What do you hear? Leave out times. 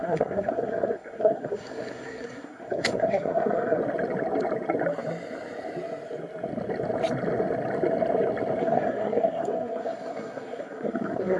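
Scuba diver breathing through a regulator underwater.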